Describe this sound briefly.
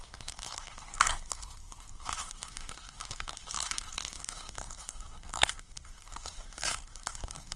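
Clear shampoo gel being pumped into a small glass bowl and worked with a cotton swab, heard close up. It gives a dense, continuous stream of small sticky crackles and clicks.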